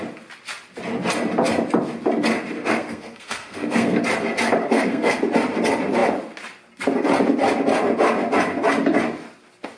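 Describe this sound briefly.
Plywood canoe hull being abraded by hand, a small tool rubbed rapidly back and forth along the wooden edge with a rasping sound.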